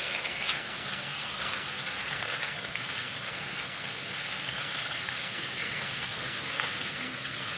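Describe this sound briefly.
Mustard seeds and dried red chillies sizzling steadily in hot mustard oil, with scattered small pops as the seeds spatter.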